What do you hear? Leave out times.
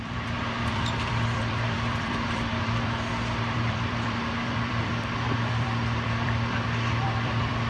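Steady low electrical hum from a Hankyu electric train's on-board equipment while it stands stopped at a station platform, fading up quickly in the first moment.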